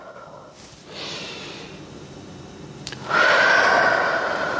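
A woman breathing audibly in time with a cat-cow stretch: a soft inhale about a second in, then a loud, long exhale starting a little past three seconds in and slowly fading.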